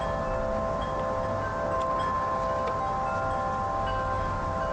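Wind chimes ringing, several metal tones sounding and fading over one another, with a couple of faint clicks.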